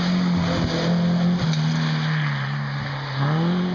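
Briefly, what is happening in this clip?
Rally car engine revving hard and changing gear as it drives a stage, rising and falling in pitch with each shift.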